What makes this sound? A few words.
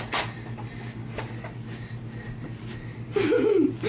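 toy gun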